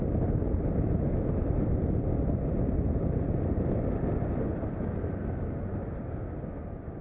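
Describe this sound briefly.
Riding noise from a Honda CB500X's 471 cc parallel-twin motorcycle on the move: a steady rush of wind on the action camera's microphone over the engine.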